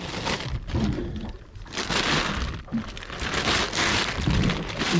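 Thin plastic shopping bags rustling and crinkling as they are handled, in several bursts, with a single sharp knock at the very start.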